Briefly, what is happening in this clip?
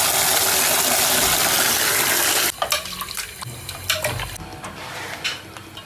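Sliced onions frying in hot oil in a pan. Sharp cutting clicks come first, as onions are sliced on a curved blade.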